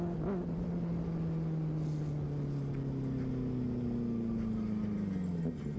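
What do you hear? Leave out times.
A motorcycle engine under way.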